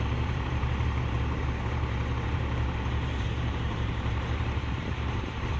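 A large vehicle engine idling steadily: a deep low hum under an even rush of noise.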